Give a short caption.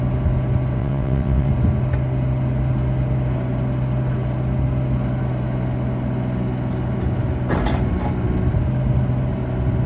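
2020 JCB 16C-1 mini excavator's diesel engine running steadily while the arm and bucket are worked.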